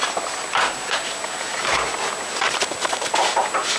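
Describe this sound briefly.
A sheet of paper is folded and creased by hand into a paper airplane, making faint rustles and crinkles with short, sharp crackles at irregular moments.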